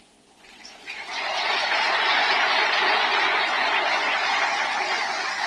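Crowd applauding, starting about half a second in after a brief hush and holding steady.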